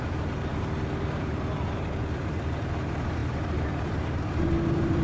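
Just Aircraft Highlander's propeller engine running at low power while the plane taxis on grass, a steady drone; the engine note gets a little louder and a steady higher tone joins it about three-quarters of the way in.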